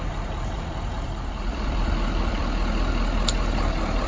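Lenco BearCat armored truck's engine idling steadily, growing louder about two seconds in; a short sharp click comes near the end.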